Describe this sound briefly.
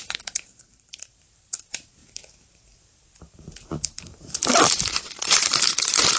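Clear plastic packaging of craft die sets crinkling and rustling as it is handled and opened.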